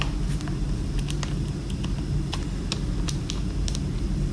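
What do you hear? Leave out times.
Irregular small plastic clicks and taps as the back cover of an AGM A8 rugged phone is pressed and snapped into place around its edges.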